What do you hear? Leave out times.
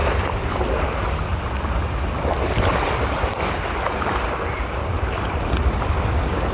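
Water rushing down a water slide around a rider sliding feet first: a steady rushing hiss.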